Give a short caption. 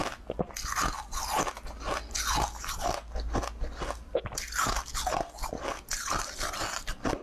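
Close-miked crunching of frosted pink ice balls bitten and chewed in the mouth: a fast, uneven run of crisp cracks and grinding.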